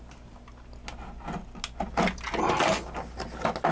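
Small cardboard box being slit open with a utility knife and its lid pulled open: scraping and rustling of card with a few sharp clicks, loudest about three seconds in.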